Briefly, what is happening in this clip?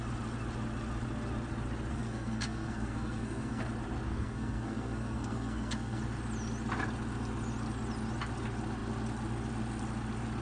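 Twin outboard engines of an RNLI Atlantic 85 inshore lifeboat running steadily at low revs, holding the boat in its recovery cradle. A few light knocks sound over the engine hum.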